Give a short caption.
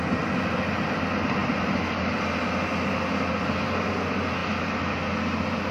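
Hyundai 220LC crawler excavator's diesel engine running steadily while it digs, with a few short knocks.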